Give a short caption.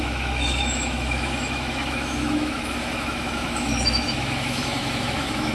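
Heavy diesel construction machinery running, its low engine drone easing off and coming back several times, with scattered short metallic squeaks and clanks.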